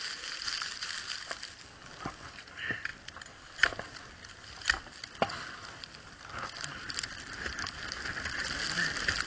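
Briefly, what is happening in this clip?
Ice axes and crampons striking snow-covered ice.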